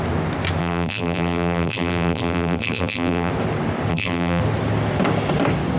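Hand tools and small metal parts being handled in the engine bay: irregular sharp metallic clicks and clinks, with two duller knocks close together about five and a half seconds in, over a steady low hum.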